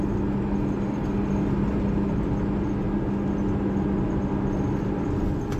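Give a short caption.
Scania K360IB bus's DC13 inline-six diesel engine running steadily as the bus drives, with road noise.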